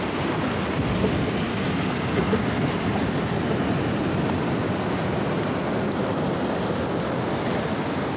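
Steady noise of ocean surf breaking and washing against a rock jetty.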